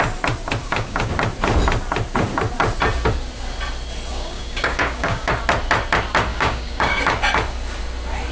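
Chef's knife chopping quickly on a white plastic cutting board, about five strokes a second, in two runs with a short pause a little under three and a half seconds in.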